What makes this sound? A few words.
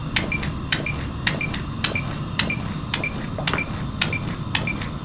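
defibrillator metronome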